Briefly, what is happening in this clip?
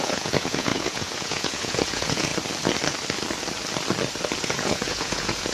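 Steady rain falling, a dense patter of single drops hitting close by over a constant hiss.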